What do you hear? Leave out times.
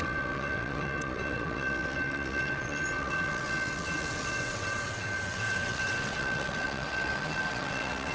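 Diesel freight locomotive's multi-chime air horn held in one long steady blast over the low rumble of the locomotives and passing train.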